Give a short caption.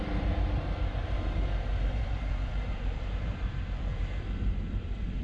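A vehicle driving on a rough gravel track: a steady low engine and tyre rumble.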